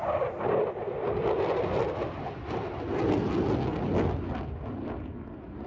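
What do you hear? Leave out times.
Eurofighter Typhoon's twin Eurojet EJ200 turbofans in afterburner.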